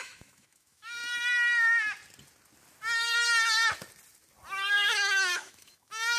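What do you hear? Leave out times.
A duiker bleating in distress while wild dogs pull it down and tear at it.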